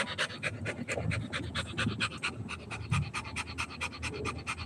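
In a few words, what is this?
dog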